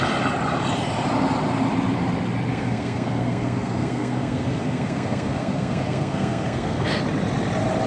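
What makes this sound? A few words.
road traffic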